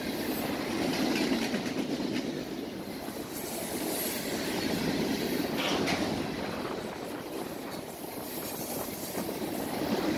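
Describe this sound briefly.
Freight train cars rolling past.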